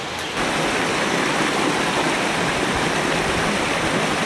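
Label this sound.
stream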